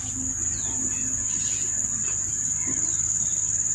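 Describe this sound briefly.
Insects droning in a steady, high-pitched buzz, with a few short chirps scattered through it.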